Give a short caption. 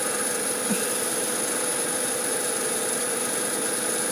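Steady mechanical hum of a workshop machine left running, even throughout.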